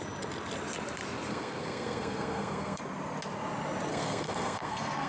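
Radio-controlled rock crawler clambering up bare rock: a faint whir from its electric motor and gearing, with several sharp clicks and knocks as the tyres and chassis strike and scrape the rock.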